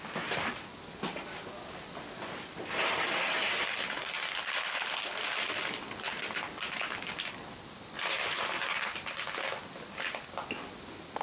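Plastic food packaging crinkling as it is handled, in two long bursts of rustling, then a few light taps and clicks near the end.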